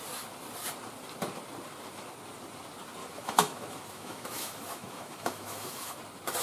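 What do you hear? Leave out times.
Scattered light taps and rubbing of an applicator stick against the truck's sheet-metal cab corner as JB Weld epoxy is worked onto it.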